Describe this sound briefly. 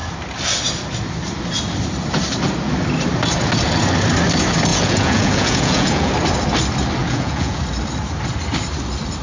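A 71-619KT tram passing: the rumble of its wheels and motors builds, peaks and fades away.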